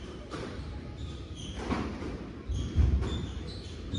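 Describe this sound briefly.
Squash rally.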